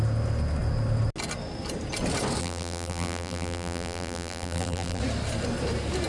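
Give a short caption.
Steady low rumble with a faint even whine from a small rail car running along its track.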